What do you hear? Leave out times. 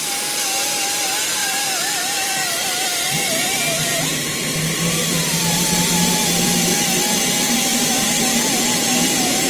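Bell 206 JetRanger's Allison 250 turboshaft starting up: a loud, steady turbine hiss with whining tones that climb slowly in pitch.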